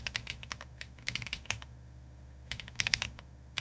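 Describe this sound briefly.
Typing on a Kyria58 split mechanical keyboard with lubed Drop Holy Panda tactile switches and DSA keycaps.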